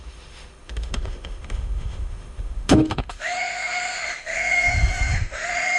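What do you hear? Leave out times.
Wild hog squealing in distress after being hit by an arrow.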